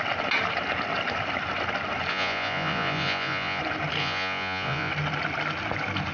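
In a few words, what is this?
knife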